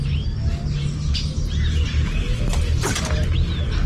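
Birds chirping with short calls over a steady low rumble, with a couple of sharp clicks a little past halfway.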